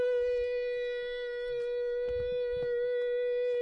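One long, loud horn blast held at a single steady pitch, with a few faint clicks over it.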